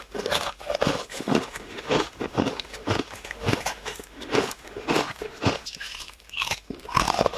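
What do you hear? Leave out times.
Refrozen ice chunks coated in green powder being bitten and chewed close to a clip-on microphone: a continuous stream of crisp, rapid crunches.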